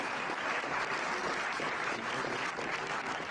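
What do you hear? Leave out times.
Audience applauding.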